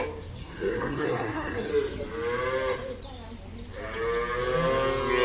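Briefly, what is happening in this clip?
Cattle mooing: several long moos one after another, overlapping at times.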